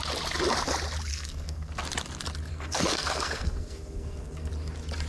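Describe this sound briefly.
A hooked largemouth bass thrashing and splashing at the water's surface.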